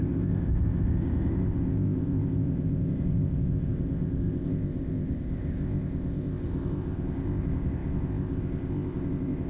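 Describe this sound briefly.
Cabin sound of a Boeing 737-900ER's CFM56-7B jet engines at takeoff thrust, with the rumble of the wheels on the runway during the takeoff roll.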